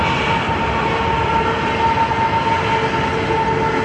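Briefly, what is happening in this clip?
Freight train rolling past: a steady rumble and rattle of wheels on rails, with a held high squeal of steel wheels.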